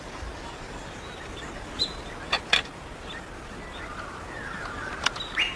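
Birds chirping briefly over a steady outdoor hiss, with a few sharp taps or clicks, two close together about two and a half seconds in and another about five seconds in.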